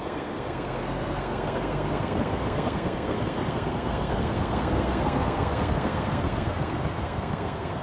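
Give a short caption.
Steady wind rush buffeting the microphone of a camera travelling along a road at about 55–75 km/h, with no clear engine note heard.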